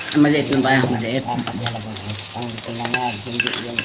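Wooden spatula stirring and scraping fried rice on a hot griddle, the rice sizzling, with scattered clicks of the spatula against the pan. A person's voice runs underneath.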